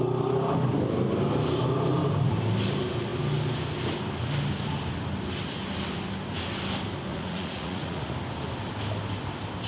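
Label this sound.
vehicle engine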